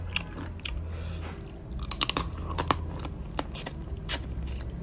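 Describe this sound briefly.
Close-up chewing and biting of raw crab with papaya salad.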